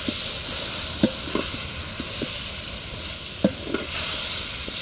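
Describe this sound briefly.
Onions and freshly added tomatoes sizzling in hot oil in a kadai while being stirred, the sizzle swelling with each stir. The spoon knocks against the pan a dozen times.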